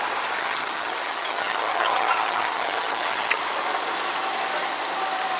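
Steady rushing outdoor noise with faint distant voices, and a single short click about three and a half seconds in.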